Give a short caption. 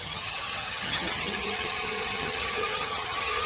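Handheld electric power tool cutting into a wooden door to fit a lock.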